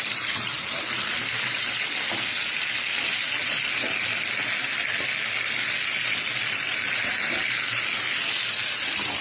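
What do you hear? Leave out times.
Flour-dredged beef cutlets sizzling in hot oil in a frying pan, a steady hiss as they brown, with a few light clicks of a fork turning them.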